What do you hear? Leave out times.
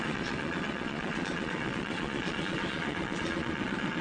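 Steady low mechanical hum of room background noise.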